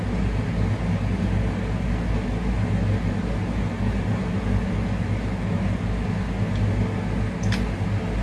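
Room tone: a steady low hum under a faint even hiss, with one faint click about seven and a half seconds in.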